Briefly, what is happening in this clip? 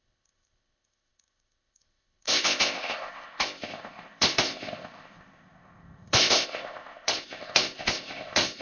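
AR-15 rifle firing semi-automatic.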